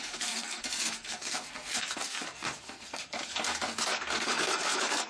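Flour bag crinkling and rustling with rapid, irregular crackles as flour is poured from it into a cup.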